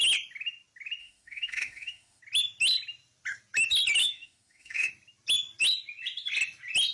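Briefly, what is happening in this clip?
Several kutilang emas (ruby-throated bulbuls) calling over one another without pause, noisy runs of short, quick chirping notes with sharp clicks mixed in. This is a lure recording of the kind played to draw wild bulbuls down.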